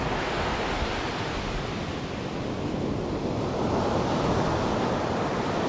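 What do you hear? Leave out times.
Small surf breaking and washing up a sandy beach.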